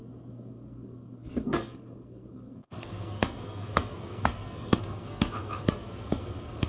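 A steady low hum with a brief clatter of knocks about one and a half seconds in; then, over a hum, a run of about eight sharp taps, evenly spaced at about two a second, which stops abruptly.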